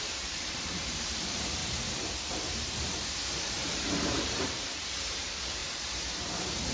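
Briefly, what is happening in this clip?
High-pressure washer lance spraying a steady jet of water onto a car's bonnet and front wing, a continuous hiss as it rinses off the pre-wash foam.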